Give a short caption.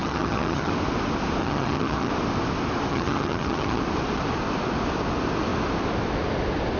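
Dettifoss, a 44-metre-high waterfall, making a steady, heavy rush of falling water.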